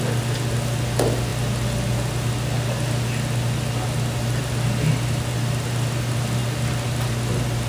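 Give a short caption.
Room tone in a hall: a steady low hum runs throughout, with faint, indistinct voices and a couple of small knocks.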